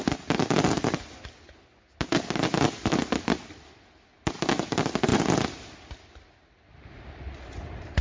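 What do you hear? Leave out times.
Daytime fireworks: aerial shells bursting in a long series of volleys.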